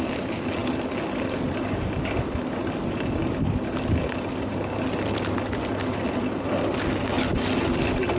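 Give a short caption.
Mountain bike riding along a lane: steady tyre rolling and wind noise, with scattered clicks and rattles from the bike.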